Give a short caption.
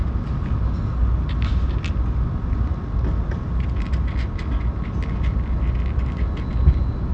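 A cat crunching dry kibble: small scattered clicks over a steady low outdoor rumble.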